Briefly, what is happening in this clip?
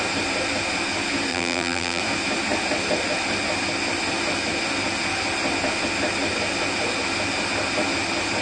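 Bosch Serie 4 front-load washing machine spinning: a steady rumble and a high motor whine.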